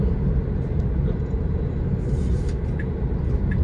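Steady low tyre and road noise inside the cabin of an electric Tesla Model 3 driving along, with a few faint short ticks.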